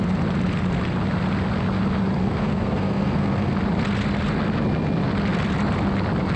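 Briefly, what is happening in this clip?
Yamaha MT-25's 250 cc parallel-twin engine running hard at highway speed, around 100 km/h in sixth gear, with heavy wind rush on the microphone.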